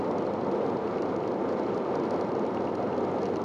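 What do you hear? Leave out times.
Steady road noise inside a car's cabin at motorway speed: the even rush of tyres and wind with the engine's drone beneath, never changing.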